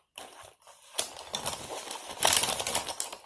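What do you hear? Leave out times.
Paper index cards being handled on a tabletop: irregular rustling and scraping.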